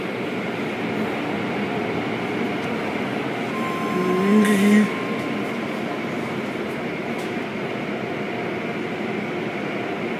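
Automatic car wash running: rotating blue cloth brushes and curtain strips scrubbing a car, heard through the glass of a viewing window as a steady rushing noise. About four seconds in, a brief, louder pitched sound rises over it for about a second.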